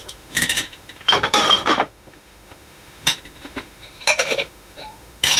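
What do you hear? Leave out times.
Dishes and glassware being handled at a small kitchen sink: repeated clinks and knocks of glass jars, a glass bowl and cutlery against each other and the counter.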